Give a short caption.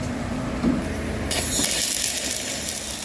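MIG welding arc crackling and hissing as steel joints are tack-welded, in several stretches broken by sudden cuts.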